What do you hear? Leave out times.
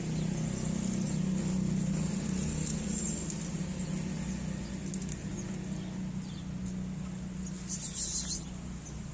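A motor vehicle's engine running in the street.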